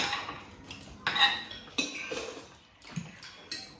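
Forks and knives clinking and scraping on ceramic dinner plates as people eat, in several separate clinks.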